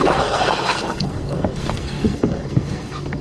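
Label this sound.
water splashing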